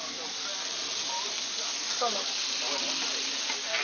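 Fish fillets sizzling on a hot flat griddle: a steady, even hiss of frying.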